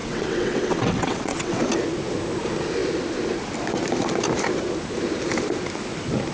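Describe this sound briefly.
Handling noise from a box as a leopard gecko is lifted out.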